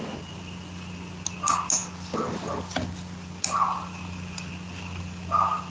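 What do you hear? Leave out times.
Computer mouse clicking, several sharp clicks, some in quick pairs, over a faint steady electrical hum.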